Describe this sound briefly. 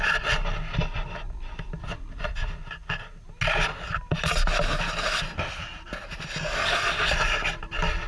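Scraping and rubbing noise on the camera with scattered knocks and a low rumble, as the camera is handled and brushes against cloth.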